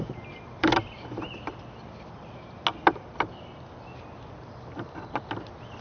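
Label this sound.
mallet head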